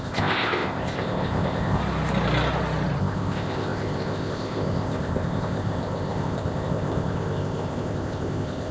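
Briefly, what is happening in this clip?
John Deere compact utility tractor's engine running steadily as it drives into the barn.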